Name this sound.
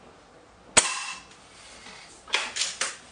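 air rifle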